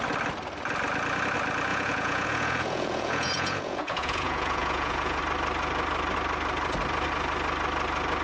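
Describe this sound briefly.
Steady whirring hum of a homemade toy tractor's small corded electric motor running, in two stretches split by a cut.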